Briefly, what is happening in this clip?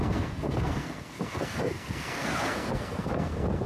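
A Trenord regional electric train running through the station at speed.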